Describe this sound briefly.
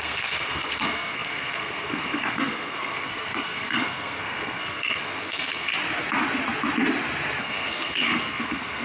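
Scattered, irregular plastic clicks and knocks as caster wheels are pressed into their sockets on the plastic base of a wet and dry vacuum cleaner drum, with handling of the drum between them.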